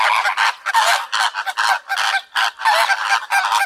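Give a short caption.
Small birds chirping and trilling.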